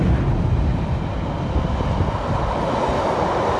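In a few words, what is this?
freight train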